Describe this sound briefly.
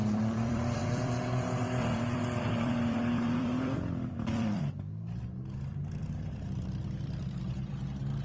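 Demolition derby minivan engines revving hard.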